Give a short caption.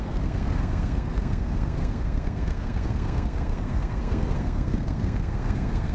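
Steady rush of wind and engine at cruising speed from a KTM 790 Adventure's 799cc LC8c parallel twin in sixth gear.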